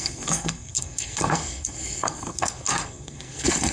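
Small metal hand tools, sockets and driver bits, clinking against each other as they are put back into a tool bag: a string of about eight sharp clinks, a few ringing briefly.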